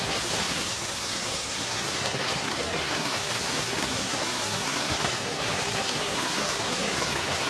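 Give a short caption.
Steady, loud rushing noise of wind and propeller blast over the microphone of an open-cockpit biplane during its takeoff roll and climb, with the engine under it.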